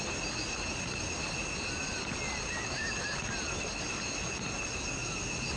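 Night ambience of insects chirring steadily at a high pitch, with a few short chirping calls and occasional faint clicks.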